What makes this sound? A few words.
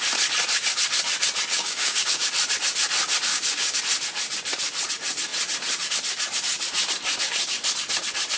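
sandpaper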